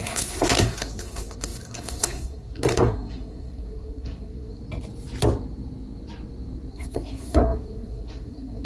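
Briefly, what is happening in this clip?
Baseball-style trading cards being handled.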